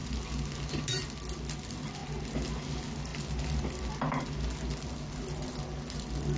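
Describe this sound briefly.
Carrot chapati cooking on a hot flat pan, with a steady faint sizzle and a few sharp clicks of a metal spatula against the pan.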